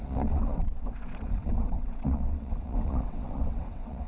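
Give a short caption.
Whitewater rushing around an inflatable raft as the crew paddles through rapids, with paddle strokes splashing and wind buffeting the microphone in uneven surges.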